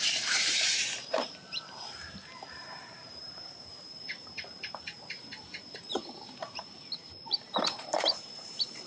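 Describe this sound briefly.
Chickens clucking, mixed with scattered clicks and clatters of plastic toy dishes being handled, over a steady high-pitched whine in the background.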